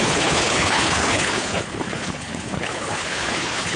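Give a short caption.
Water rushing and splashing alongside a moving sportfishing boat, where a hooked billfish is being pulled through the surface beside the hull, with wind buffeting the microphone.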